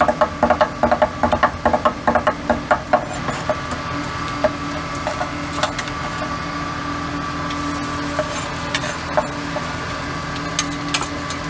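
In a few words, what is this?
knocking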